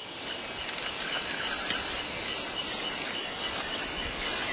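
Insects in a steady, high-pitched chorus, fading in at the start, over an even background hiss of open-air ambience.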